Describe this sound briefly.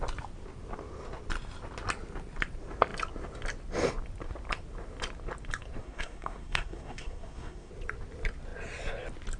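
Close-miked chewing and mouth smacks of a person eating rice and curry by hand, a dense run of sharp wet clicks.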